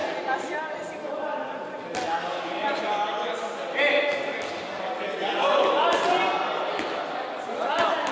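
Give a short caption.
Many people's voices chattering and calling out at once in a large sports hall, with balls thudding on the hard floor every so often.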